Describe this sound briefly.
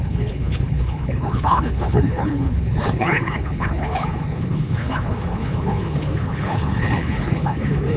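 Several people talking at once at an outdoor street market, over a steady low rumble of traffic and motorcycle engines.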